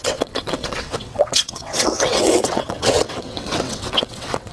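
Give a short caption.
Close-miked bites into watermelon flesh, with wet crunching and juicy chewing.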